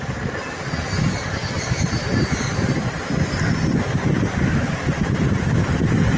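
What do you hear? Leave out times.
Small moped engine running as it tows a two-wheeled cargo trailer along the road, mixed with road traffic noise and an irregular low rumble.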